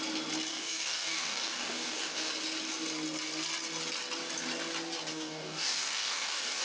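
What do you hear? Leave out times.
Dirt Devil upright vacuum cleaner running on carpet, a steady motor hum under a rush of air, with the hum wavering as it is pushed back and forth.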